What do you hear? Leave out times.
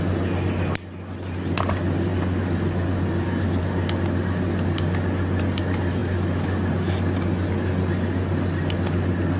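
Leatherman Raptor rescue shears being handled: scattered sharp metal clicks as the folding handles are opened and moved.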